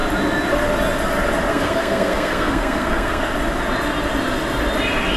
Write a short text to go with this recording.
museum folkwang, essen: »eine einstellung zur arbeit«, videoinstallation von antje ehmann/harun farocki